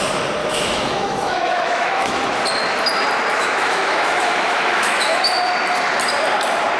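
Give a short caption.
Table tennis ball clicking off rubber paddles and bouncing on the table in rallies, with the chatter of many voices echoing in a large sports hall throughout.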